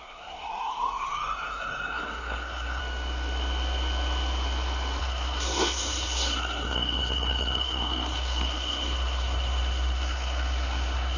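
YOKIJI KS-01-150-25 brushless random orbital sander, 150 mm pad, starting up at speed setting 4 (about 4000 rpm) with a soft start: its whine rises smoothly over about two seconds and then runs steady and high. There is a brief scuff about five and a half seconds in, and near the end it is switched off and the whine drops away quickly.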